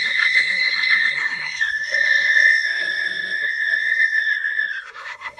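A young woman's long, high-pitched scream of fright, held for about five seconds with a slight drop in pitch about one and a half seconds in.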